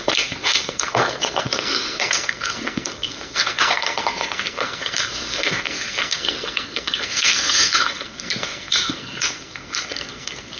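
Chewing gum being chewed: irregular wet smacks and clicks of mouths working the gum.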